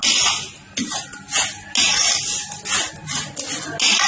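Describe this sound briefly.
Metal spoon scraping around a large bowl as it stirs a dry ground mix of coconut, black sesame and almonds, in a string of short, irregular scrapes.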